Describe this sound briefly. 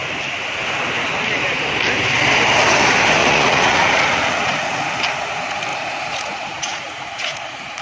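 Outdoor street ambience on a nearly empty city road: a steady noise haze with scattered clicks.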